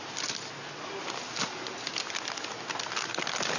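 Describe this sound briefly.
Plastic packaging crinkling, with clicks and rustles, as a bag of tteok (Korean rice cakes) is snipped open with scissors and the rice cakes are tipped into a pan. The noise comes in several busy stretches.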